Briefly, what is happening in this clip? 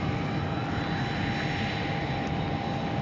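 Gulfstream G550 business jet's twin Rolls-Royce BR710 turbofans running loud and steady, a steady high whine over a rushing noise.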